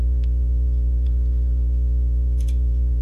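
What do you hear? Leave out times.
Steady low electrical hum from the recording setup, with a few faint, scattered computer mouse clicks.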